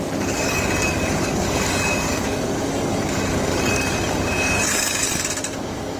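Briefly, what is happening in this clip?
Furukawa HCR1500ED-N hydraulic crawler drill rig running steadily while drilling a blast hole: a continuous mechanical din of engine and drill.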